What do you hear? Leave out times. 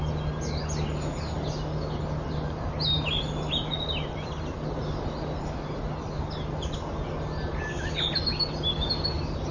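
Small birds chirping and calling in short, scattered notes over background ambience.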